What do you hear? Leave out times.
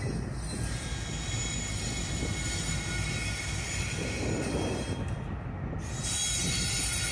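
Norfolk Southern diesel locomotives rolling slowly past with their engines running in a steady low drone.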